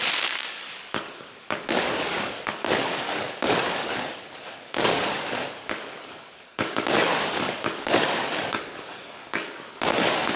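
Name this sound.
fireworks cake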